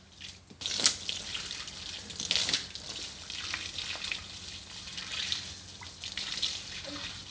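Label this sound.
garden hose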